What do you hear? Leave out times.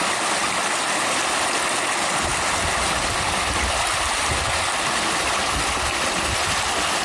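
Mountain stream running over rocks and small cascades: a steady rush of water.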